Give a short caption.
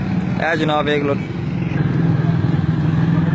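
Street traffic.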